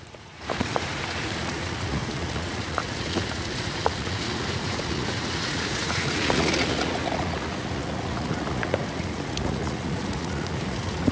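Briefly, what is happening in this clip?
Heavy rain pouring down in gusty wind: a steady hiss of rain on the street with scattered ticks of drops.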